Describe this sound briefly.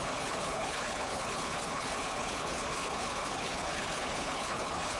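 Antique sawmill belt-driven by a steam traction engine, running continuously: a loud, unbroken machinery din with a steady high band from the saw and mill.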